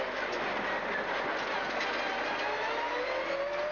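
Mitsubishi Lancer Group N4 rally car's turbocharged four-cylinder engine, heard from inside the cabin under hard acceleration. The engine note climbs steadily in pitch through the second half.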